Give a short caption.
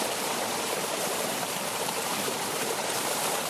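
Shallow stream running over and around rocks.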